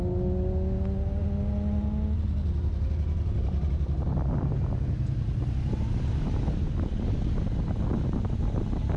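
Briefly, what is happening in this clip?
Wind buffeting a helmet-mounted camera's microphone on a moving motorcycle, a steady rumble with frequent small knocks.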